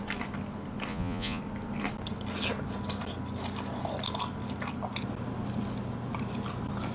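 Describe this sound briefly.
A person biting and chewing food, with scattered small mouth clicks and smacks.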